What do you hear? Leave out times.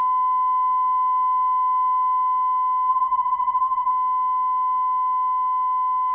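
Steady 1 kHz reference tone played with colour bars at the head of a broadcast videotape, held unbroken at an even level: the line-up tone used to set audio levels.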